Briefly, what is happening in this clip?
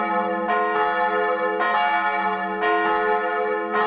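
Full peal of two swinging bronze church bells, heard close up in the bell tower: the large 1899 Ohlsson bell tuned to f' and the smaller 1985 Karlsruhe bell tuned to a-flat'. Their clapper strokes come in quick succession, interleaving, each one ringing on into the next.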